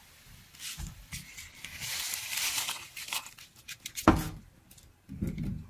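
Kitchen handling noise. Crinkling and rustling runs for about a second, then a sharp knock comes about four seconds in, the loudest sound, followed by a few soft thumps.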